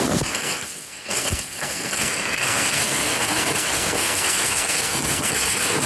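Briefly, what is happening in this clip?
Waterjet cutter's high-pressure jet cutting through a 6061-T6 aluminium sheet.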